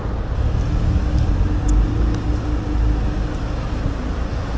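Steady low rumble of city street traffic, with a faint hum over the first few seconds and a few light clicks.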